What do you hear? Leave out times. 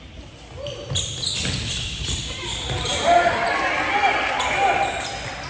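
Basketball bouncing on a hardwood gym floor during play, amid voices calling out, echoing in a large hall.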